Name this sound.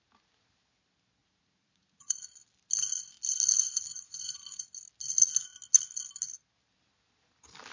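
beans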